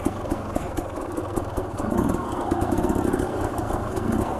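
Dirt bike engine idling with a steady, even beat, running slightly louder for a moment about halfway through.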